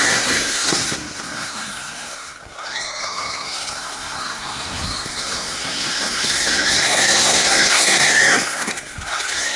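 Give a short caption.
Traxxas Summit RC truck's 2700KV brushless motor and geared drivetrain whining at high pitch. The whine rises and falls in pitch as the throttle is worked on and off over several runs.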